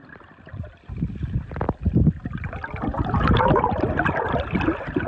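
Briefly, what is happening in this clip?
Seawater heard through a camera held underwater: muffled sloshing and gurgling that comes in irregular surges, with scattered sharp clicks.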